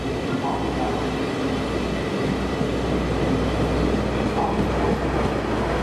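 JR West 24 series sleeper coaches of the Twilight Express rolling past, a steady rumble of wheels on rail with faint short wheel squeals now and then.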